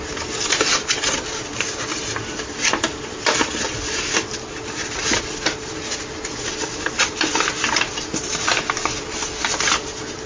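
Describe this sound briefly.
Sheet of origami paper being folded and creased by hand: irregular crinkles and crackles as the paper is bent and pressed, over a faint steady hum.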